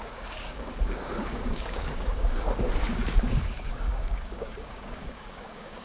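Steady rush of a shallow river with wind rumbling on the microphone, and a few faint knocks between about a half and three seconds in.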